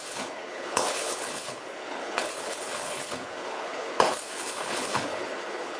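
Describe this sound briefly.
Electric arc welding with a small inverter welder.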